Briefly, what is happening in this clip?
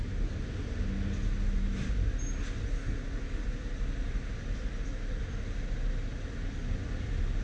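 Scania S520's V8 diesel engine running steadily, a low rumble heard from inside the truck cab.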